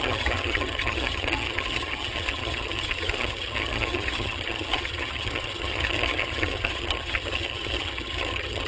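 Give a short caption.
Mountain bike riding over a gravel track: a steady noise of tyres on loose stones, with a low wind rumble on the microphone and a few sharp rattles.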